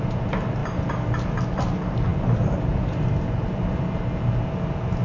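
Steady low hum of a ship's machinery and ventilation, with a few light clicks in the first two seconds.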